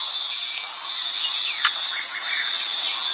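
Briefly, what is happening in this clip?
Insects buzzing steadily at a high pitch, breaking off briefly a few times, over a hiss.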